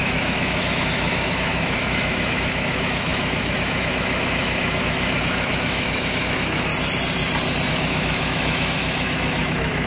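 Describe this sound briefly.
Willys Jeep's engine idling steadily while its front-mounted winch reels it forward along a taut line, with a steady high whine over the engine.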